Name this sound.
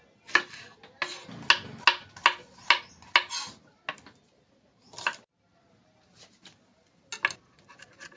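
knife chopping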